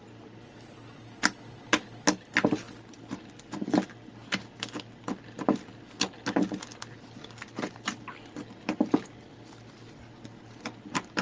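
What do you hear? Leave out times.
Thick homemade cream cheese slime, activated with borax solution, being squeezed, folded and poked by hand, giving irregular small clicks and pops.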